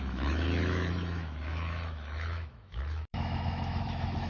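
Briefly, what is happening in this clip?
Diesel pickup engine revving hard, its pitch climbing and dropping, as the truck drives through snow.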